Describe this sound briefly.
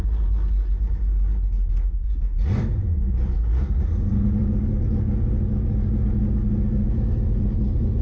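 Carbureted Mopar engine held at a steady raised RPM, a little over 2,000 on the tach, at stage RPM for a vacuum reading.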